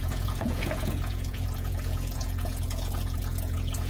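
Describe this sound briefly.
Engine coolant pouring in a steady stream into a plastic tub.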